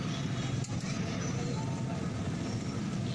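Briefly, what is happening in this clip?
Steady, loud street noise of passing traffic and engines with faint voices, broken by a few sharp metallic clicks of utensils against a steel griddle.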